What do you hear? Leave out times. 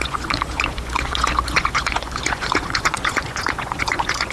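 Two small dogs eating crunchy food from a collapsible bowl.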